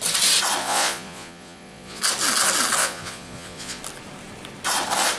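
Adhesive tape pulled off a roll in three separate strips a couple of seconds apart, each pull a noisy tearing sound lasting under a second.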